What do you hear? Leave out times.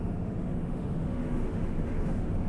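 Mekar Prima intercity bus heard from inside its cabin while cruising: a steady engine hum over continuous road and tyre noise.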